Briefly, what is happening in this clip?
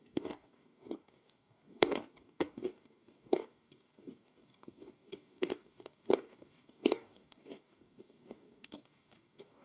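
Close-miked biting and chewing of edible Ural clay.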